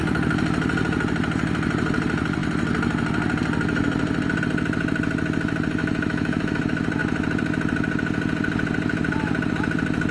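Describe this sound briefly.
Kubota single-cylinder diesel engine of a two-wheel walk-behind tractor running steadily under load as it pulls a loaded rice trailer through deep mud.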